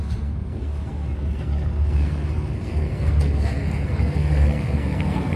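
Small outboard motor running steadily at low trolling speed, a low rumble with water noise over it.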